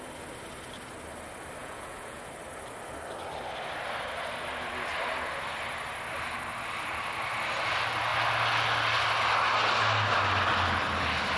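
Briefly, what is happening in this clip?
Airliner engines at takeoff power.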